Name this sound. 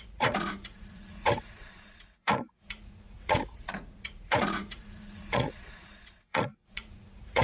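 clock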